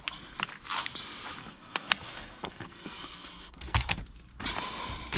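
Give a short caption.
Rummaging through a dumpster full of discarded food: packaging rustling and crinkling, with irregular knocks and scrapes as items are moved.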